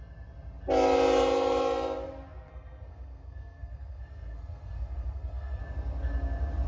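A CN diesel freight locomotive's air horn sounds one long chord-like blast about half a second in, then a second long blast near the end. Between the blasts the low rumble of the locomotive's engine and wheels builds as it draws near.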